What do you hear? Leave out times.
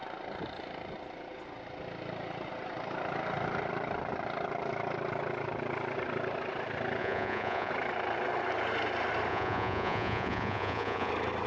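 Rescue helicopter approaching to land.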